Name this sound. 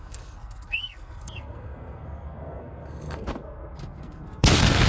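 hawk wings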